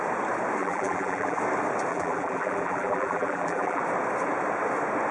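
Jet of water from a hose laid over a sandbag flood barrier, pouring steadily into floodwater with a continuous splashing.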